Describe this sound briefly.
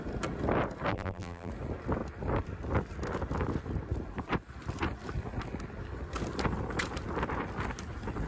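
Wind buffeting the microphone on a moving stand-up electric scooter, with a low rumble from the ride and frequent short knocks and rattles as it goes over the footpath.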